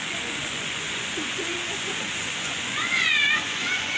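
Steady outdoor hiss with faint distant voices, then about three seconds in a loud, high-pitched wavering cry lasting about half a second.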